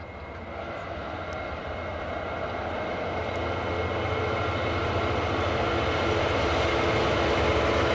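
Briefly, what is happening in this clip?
Class 66 diesel-electric freight locomotive, its two-stroke V12 engine working under power, approaching and passing with a long train of hopper wagons.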